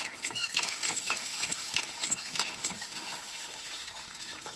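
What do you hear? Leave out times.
Water running from an outdoor tap over a whole raw chicken as it is washed and turned by hand, splashing onto the ground and into a steel bowl below.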